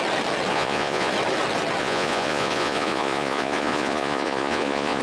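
Falcon 9 first stage's nine Merlin 1D engines firing as the rocket climbs away from the pad just after liftoff: a steady, even rushing noise that does not change in level.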